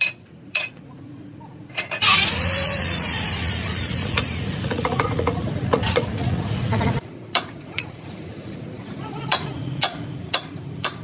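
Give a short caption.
Hammer blows on a steel pin being driven into a Cat motor grader's bracket.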